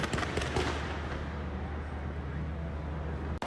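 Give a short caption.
Large fireworks display.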